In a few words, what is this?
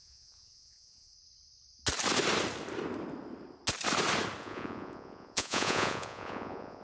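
shotgun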